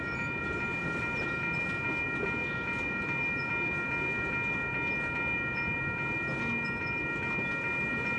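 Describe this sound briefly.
Railroad tank cars of a freight oil train rolling past, a steady rumble and clatter of wheels on the rails. Several steady high-pitched ringing tones run over it throughout.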